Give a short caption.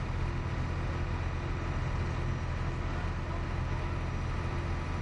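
Mobile crane's diesel engine running at a steady speed during a heavy lift, an even deep drone.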